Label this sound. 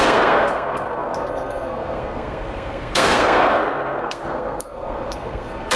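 pistol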